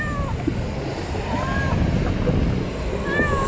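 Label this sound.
cat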